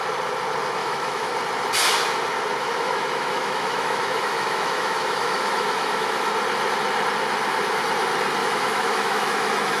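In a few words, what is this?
diesel locomotive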